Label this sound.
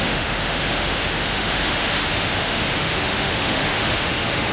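ocean surf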